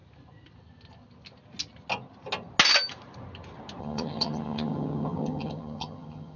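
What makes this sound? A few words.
wrench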